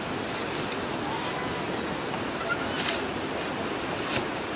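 Three sharp knocks in the second half as the wooden pole frame is worked on by hand, over a steady rushing background noise.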